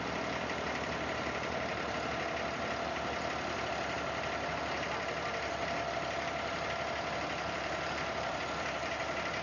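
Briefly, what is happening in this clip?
Inboard diesel engine of a wooden abra water taxi running steadily under way, a constant drone holding the same pitch throughout.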